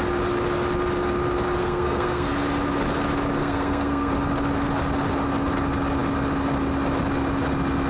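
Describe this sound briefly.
Lexmoto ZSX-F 125's single-cylinder 125cc engine running steadily at cruising speed, heard from the rider's position over a rush of wind and road noise.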